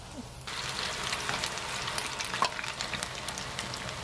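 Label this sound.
deep frying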